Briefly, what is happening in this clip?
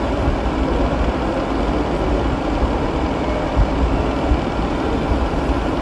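Steady low rumbling background hum, with a few soft knife taps on a plastic cutting board as a tomato is cut into wedges.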